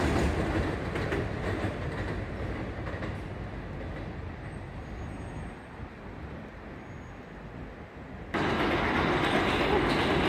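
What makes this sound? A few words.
subway train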